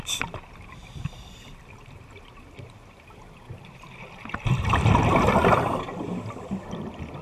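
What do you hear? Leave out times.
Scuba diver breathing through a regulator underwater.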